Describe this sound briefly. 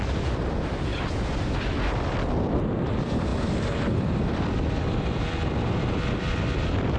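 Motorcycle engine running at high speed, about 100 to 115 km/h, under heavy wind noise on the microphone.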